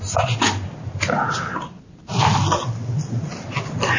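Gloved fingers poking the perforated tabs out of thin card packaging: quiet rustling and scraping of card with a few small clicks, stopping briefly about two seconds in.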